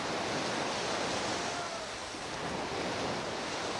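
Ocean surf washing up a beach around a person's feet: a steady rushing wash of waves.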